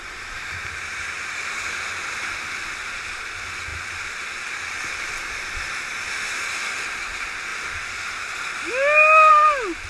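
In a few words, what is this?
river rapids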